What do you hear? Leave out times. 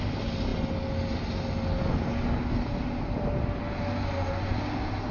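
Diesel engine of an amphibious long-reach excavator running steadily while it works its boom, a continuous low hum with a higher tone above it that wavers slightly in pitch.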